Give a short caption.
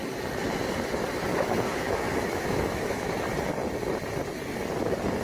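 Riding a motorcycle at speed: a steady rush of wind over the microphone mixed with the bike's engine and tyre noise.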